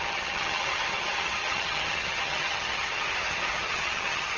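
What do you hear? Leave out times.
Large sawmill band saw running and cutting lengthwise through a big mahogany log, giving a steady, dense, hissing mechanical noise.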